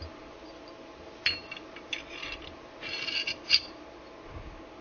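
Steel parts of a field-stripped 1911 pistol clicking and clinking against each other as they are handled during reassembly, each click with a brief metallic ring. There are a few separate clicks, a short rattle just after three seconds in, and the loudest click near the end of that rattle, over a steady low hum.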